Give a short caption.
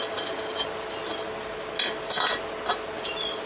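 Steel differential parts, a Suzuki Samurai pinion gear and its cast third-member housing, clinking and knocking as they are handled and set on a workbench: a string of short, sharp metallic clinks at irregular intervals.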